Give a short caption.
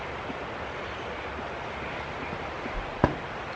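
Steady outdoor background noise, an even rushing hiss.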